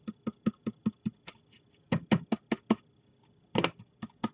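Quick run of light plastic clicks and taps, about six or seven a second with a brief pause about three seconds in, as a plastic powder tray is tapped to knock leftover gold embossing powder back into its small jar.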